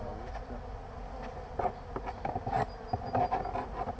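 Honey bees buzzing around an opened hive, one passing close by near the start with a rising and falling pitch. From about halfway through, a scatter of sharp knocks and clicks.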